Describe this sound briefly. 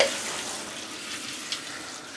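Handheld shower head spraying water steadily over a wet cat.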